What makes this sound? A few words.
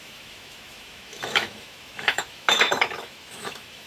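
bamboo and stones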